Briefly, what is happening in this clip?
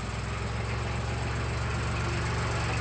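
Compact farm tractor engine running steadily, getting a little louder as the tractor drives up close.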